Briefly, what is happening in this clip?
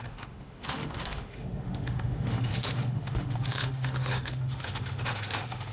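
Plastic courier mailer bag crinkling and tearing as it is cut and ripped open by hand: a fast, uneven run of crackles and rips, over a low steady hum.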